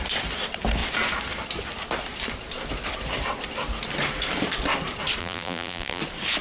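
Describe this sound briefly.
A dog moving about, its claws clicking and pattering on the floor amid scattered rustles.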